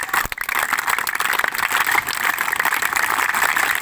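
A large group of people clapping: many hands together in a dense, steady round of applause.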